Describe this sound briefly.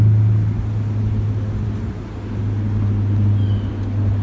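Diesel engine of a Colas Rail ballast tamper approaching along the line: a steady low drone.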